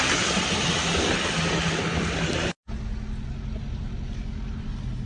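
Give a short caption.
An off-road 4x4's engine working under load, its pitch rising and falling with the throttle.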